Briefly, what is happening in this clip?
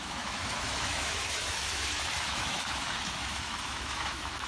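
Traffic on a wet, slushy street.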